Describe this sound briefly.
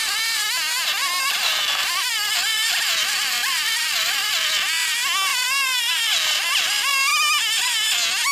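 Gasoline chainsaw cutting into a square timber beam, running at high revs with its pitch wavering up and down as the chain bites into the wood.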